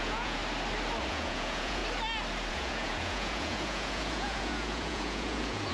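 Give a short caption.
Water of a shallow rock cascade rushing steadily over sloping stone.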